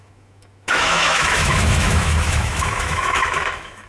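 A 1970s Ford Torino's engine being started: the starter turns it over about a second in and it catches and runs. Its sound dies away again near the end.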